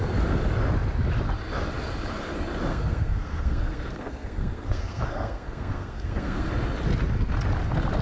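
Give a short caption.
Mountain bike running fast down a dirt flow trail: a steady rush of tyres rolling over hardpacked dirt and loose gravel, mixed with wind buffeting the microphone. The loudness dips briefly a few times.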